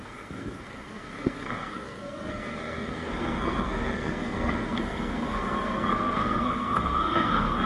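Car pulling away and gaining speed, heard from inside the cabin: low engine and road noise that grows steadily louder. There is a single click about one and a half seconds in and a faint steady whine in the second half.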